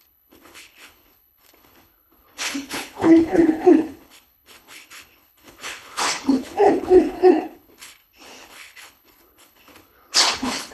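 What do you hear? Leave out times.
A man's sharp, breathy grunts and exhalations with each strike of a knife-fighting combination.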